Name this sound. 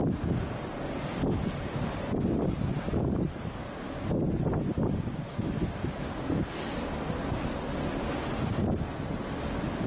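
wind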